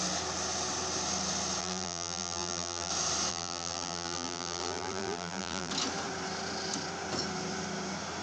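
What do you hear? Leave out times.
Halla HE 130W wheeled excavator's diesel engine and hydraulics running under load while digging and dumping soil, the engine note swelling and easing as the arm works.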